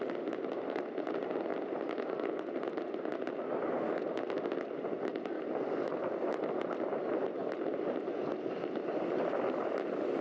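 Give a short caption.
Fireworks crackling densely and steadily: a continuous rain of small pops with no single big bang standing out.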